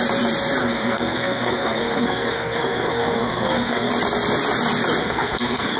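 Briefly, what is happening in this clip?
A thin stream from a bathroom sink faucet trickling into the basin, with a cat lapping at the stream in small scattered clicks, over a faint steady hum.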